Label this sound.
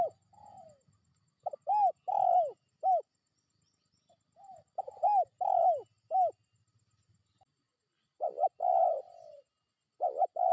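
dove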